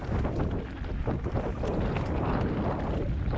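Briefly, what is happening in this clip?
Wind buffeting the microphone over the rumble of a mountain bike riding rough, stony ground, with frequent small knocks and rattles.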